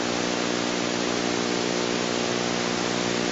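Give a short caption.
Steady hiss with a low electrical hum underneath, unchanging throughout, with no impacts or other events.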